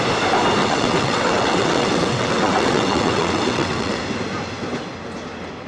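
Passenger coaches of a diesel-hauled train running through on the rails without stopping, with loud wheel-on-rail rumble and clatter. The noise fades away over the last couple of seconds as the train clears the crossing.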